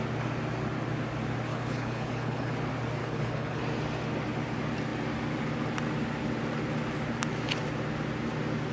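A steady low machine hum, with a few short, sharp clicks and taps from hands and tools working on parts in an engine bay.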